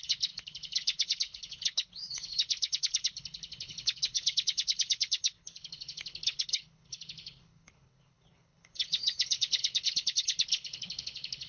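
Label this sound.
prinia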